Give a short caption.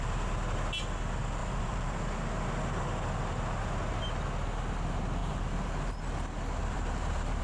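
Motorcycle and car traffic in a heavy jam, heard from a moving motorbike: a steady mix of engine and road noise, with a deeper engine rumble swelling a few times.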